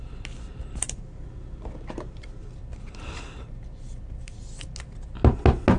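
Trading cards and cardboard packaging being handled on a table: faint rustling and small clicks, then about four sharp taps in quick succession about five seconds in.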